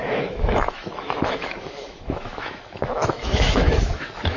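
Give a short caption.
Footsteps crunching and scuffing on a rocky forest trail, with sharp taps of a trekking pole's tip on stone, in an uneven walking rhythm.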